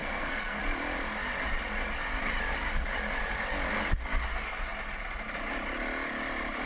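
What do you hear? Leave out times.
Suzuki RM125 two-stroke dirt bike heard from a helmet-mounted camera while riding a trail, its engine note rising and falling with the throttle.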